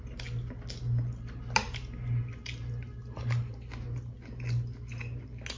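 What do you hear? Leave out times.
Close-miked eating: a man chewing and biting food with wet mouth sounds, with sharp clicks of metal chopsticks and spoon against a ceramic bowl.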